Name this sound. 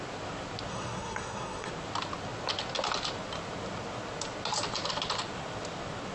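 keyboard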